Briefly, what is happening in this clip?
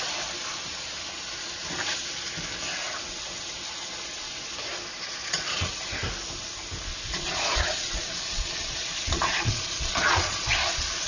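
Sliced carrots in masala sizzling in a non-stick wok as they are sautéed. A spatula stirs and scrapes through them at an irregular pace, with a few sharp clicks of the utensil against the pan.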